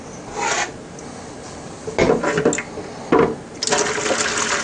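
A measuring cup scooping chicken stock from a stainless stockpot, with a knock about two seconds in and another a second later. Then the stock is poured through a mesh strainer into a plastic container: a steady splashing of liquid from near the end.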